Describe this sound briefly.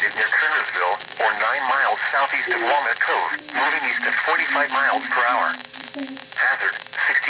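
An Emergency Alert System severe thunderstorm warning playing through an FM radio's speaker. It opens with short bursts of data-header tones.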